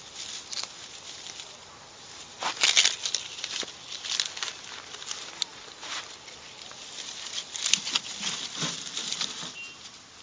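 Dry twigs and sticks rustling, scraping and snapping as they are picked up off dry grass and stacked into a pile, with irregular crackles; the loudest cluster comes about two and a half seconds in.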